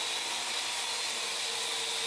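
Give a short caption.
Parrot AR.Drone quadcopter flying close by, its four rotors giving a steady whirring whine.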